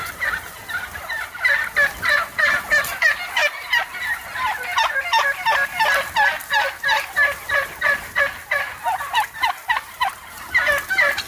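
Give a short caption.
A large flock of wild turkeys calling all at once.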